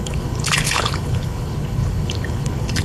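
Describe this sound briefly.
A snakehead fish splashing in a shallow pool of muddy water at the bottom of a pit.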